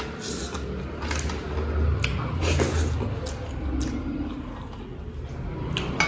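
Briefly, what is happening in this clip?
Eating by hand: fingers squishing and mixing rice and curry on a stainless steel tray, with many small scattered clicks and chewing.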